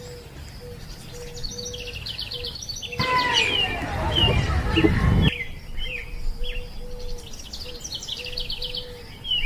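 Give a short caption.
Outdoor field ambience.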